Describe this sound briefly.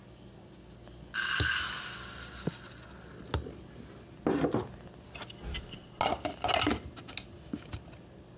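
Electric blade coffee grinder grinding sesame seeds, partly toasted, for tahini.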